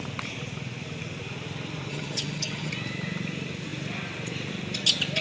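Dry leaf litter crackling in a few short, sharp clicks over a faint steady low hum: twice about two and a half seconds in, then a quick cluster near the end.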